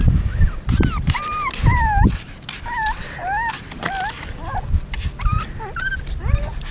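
Six-week-old Miniature Australian Shepherd puppies whimpering and whining: a string of short, high cries that rise and fall, with low thumps underneath.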